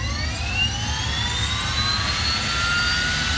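Small electric motor spinning a toy gyroscope's rotor up to speed: a whine of several tones together rising in pitch, then levelling off in the second half as the rotor nears full speed, like a jet engine coming up to speed.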